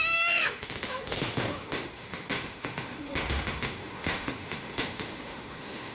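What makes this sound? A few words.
firework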